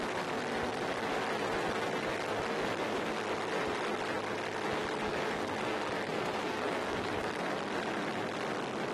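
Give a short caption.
Motorcycle engines running at low revs close to the onboard microphone of a 2003 Suzuki GSX-R 750 with its inline-four, among other sportbikes moving off slowly; a steady, loud engine sound with slight rises and falls in pitch.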